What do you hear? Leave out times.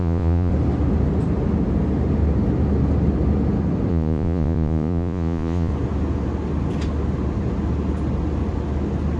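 Steady cabin noise of an Airbus A321 airliner in cruise: a constant low rumble and airflow hiss from the engines and the air rushing past the fuselage.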